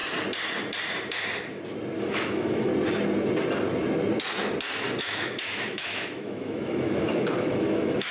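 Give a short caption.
Hand hammer striking a handled top tool held on a red-hot steel axe blank clamped in a vise.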